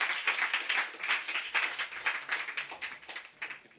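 Audience applauding, many people clapping at once, dying away toward the end.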